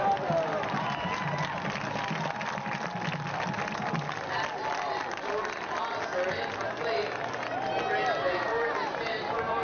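Football stadium crowd: many spectators talking and calling out over one another.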